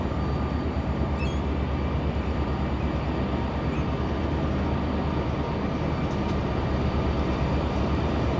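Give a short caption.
EMD 20-645 two-stroke diesel engine of the MZ 1450 locomotive running steadily as it hauls a freight train past, growing louder as it comes near.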